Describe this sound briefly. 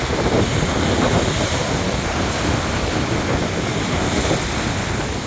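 Waves breaking and washing up a sandy beach.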